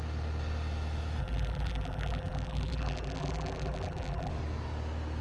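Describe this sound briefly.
Old GE air-conditioner outdoor condensing unit running.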